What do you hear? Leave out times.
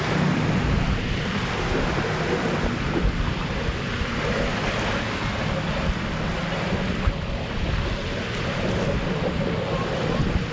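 Wind buffeting the microphone, steady and loud, over waves lapping against the lakeshore.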